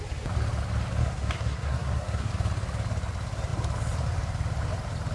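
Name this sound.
engine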